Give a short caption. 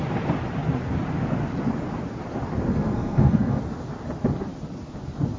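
Thunderstorm sound: steady rain hiss.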